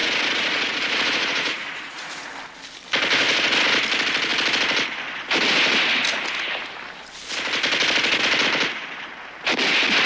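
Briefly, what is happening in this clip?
Heavy battle gunfire.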